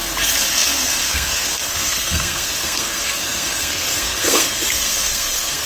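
Wet onion-tomato masala with ground spices sizzling and bubbling in oil in an aluminium pot on a low gas flame while being stirred with a wooden spoon; a steady hiss that swells briefly twice.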